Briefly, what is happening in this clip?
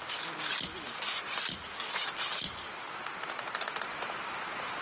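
Pile-driver lantern pole being driven into the ground.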